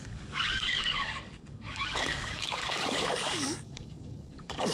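Water splashing and sloshing in several irregular bursts as a small hooked largemouth bass is reeled up to the kayak, with the spinning reel winding close by.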